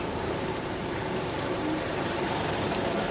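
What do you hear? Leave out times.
Steady outdoor street ambience with vehicle traffic noise running through it.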